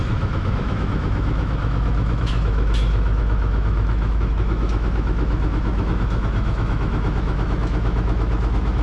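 Diesel engine of heavy construction machinery running steadily as a loud low rumble, with a few short knocks about two, two and a half and four and a half seconds in.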